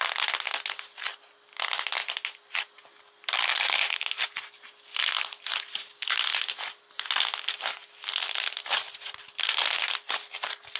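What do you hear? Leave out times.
Hardened glossy coating on a ball of soft clay crackling and crinkling as hands squeeze and knead it, breaking the shell into flakes. It comes in repeated crackly bursts with short pauses.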